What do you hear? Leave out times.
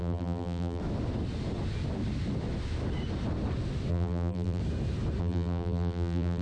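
Steady rush of wind on the microphone of a camera mounted outside the moving steam locomotive 3801, over the rumble of the train running along the track.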